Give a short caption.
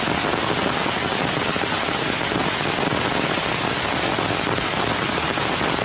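Heavy rain pouring steadily onto forest leaves and branches: a dense, even hiss.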